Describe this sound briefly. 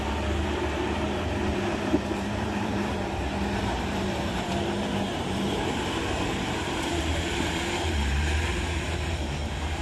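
A vehicle engine running steadily at low revs.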